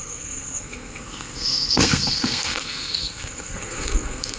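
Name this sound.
leaf litter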